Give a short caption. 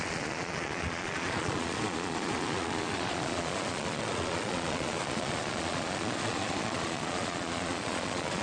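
Lafari waterfall in monsoon flood: a broad torrent of muddy water pouring over rock ledges, a steady, even rush of water.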